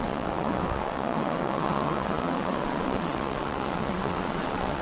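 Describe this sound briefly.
Steady rushing ambient noise at an even level, with no distinct events.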